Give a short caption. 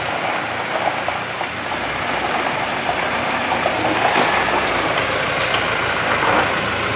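A motor vehicle's engine running steadily amid street and workshop noise.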